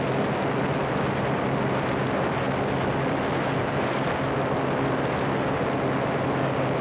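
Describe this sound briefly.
Sea-Doo Spark personal watercraft's 900 HO ACE three-cylinder engine running steadily at speed, with wind and water rushing past the microphone.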